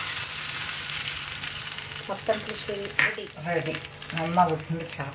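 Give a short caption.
Hot coconut-oil tempering of mustard seeds, curry leaves and dried red chilli sizzling as it hits the yellow-pumpkin pulissery in a stone pot.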